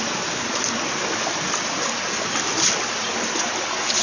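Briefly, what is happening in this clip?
Mountain stream running steadily.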